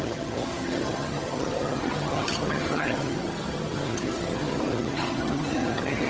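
Indistinct talking voices in a busy dining room, with a sharp click about two seconds in.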